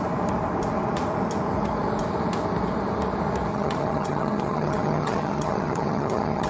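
A lit forge burning with a steady rushing noise, flame blowing out of its firebrick mouth while a sword blade heats in it. Faint light ticks recur about three times a second throughout.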